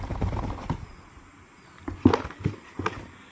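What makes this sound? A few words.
cats in box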